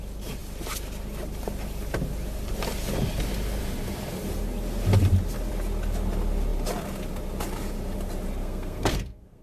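Inside a parked Toyota car: a steady low hum of the car running, with scattered clicks and knocks and one heavy thump about four and a half seconds in, like the car door shutting. The hum cuts off abruptly near the end.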